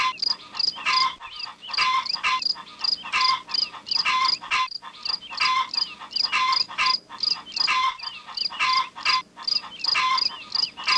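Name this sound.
frogs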